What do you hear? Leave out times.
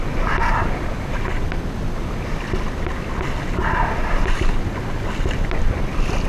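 Hand splashing and scooping at shallow water beside a kayak to pull it over a muddy creek flat, with short splashes a few times and scattered sharp clicks.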